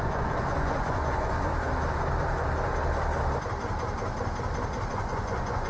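A 1952 Gmeinder narrow-gauge diesel locomotive idling steadily, with a low engine hum that grows somewhat quieter about three and a half seconds in.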